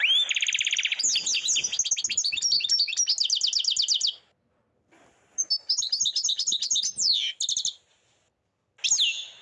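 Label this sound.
canary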